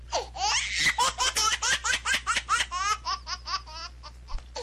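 Rapid, high-pitched laughter, several short laughs a second, over a steady low hum.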